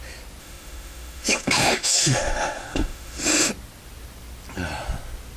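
A person sneezing: one loud, sharp sneeze about one and a half seconds in, then a second, shorter sneeze about a second and a half later.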